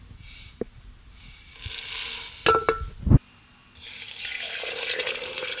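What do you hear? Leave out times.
Milk pouring into a blender jar over strawberries and sugar.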